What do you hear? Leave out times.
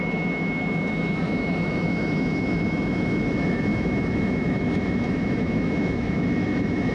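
An airliner's jet engines spool up to takeoff power, heard from inside the cabin.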